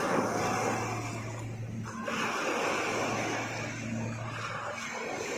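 Small waves breaking and washing up on sand at the water's edge, the surge swelling and easing. A faint steady low hum runs underneath.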